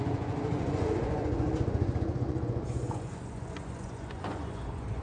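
Traffic engine hum at first, then about two and a half seconds in sliced onion starts sizzling in hot oil on a large flat griddle.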